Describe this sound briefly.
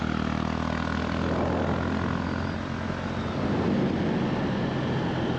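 Honda CB150 motorbike engine running steadily at cruising speed, with wind rushing over the microphone as the bike rides along.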